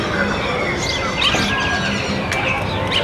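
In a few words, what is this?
bird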